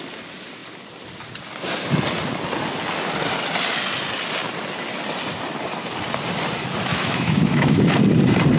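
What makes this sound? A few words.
wind noise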